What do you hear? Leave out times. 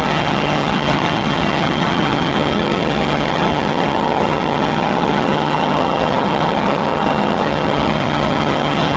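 Eurocopter EC225 Super Puma twin-turbine helicopter approaching, its rotor and turbine sound growing slowly louder. It is heard over a steady machinery drone carrying a few faint steady tones.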